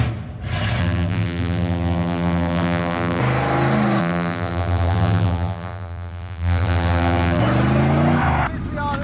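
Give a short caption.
Chevrolet K1500 pickup's engine revving up and falling back over and over as the truck spins its wheels on snow and slush.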